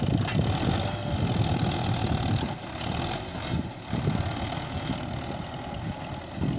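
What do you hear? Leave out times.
Belarus tractor's diesel engine running continuously while it works a front-end loader digging earth, rising and falling in level.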